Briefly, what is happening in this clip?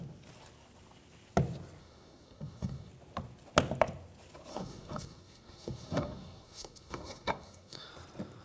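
Plastic grille and bumper trim parts knocking and rubbing as they are handled and lined up by hand: scattered clicks and thunks.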